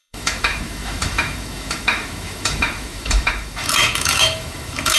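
A string of light, irregular clicks and taps in a small room, with two louder clicks near the end.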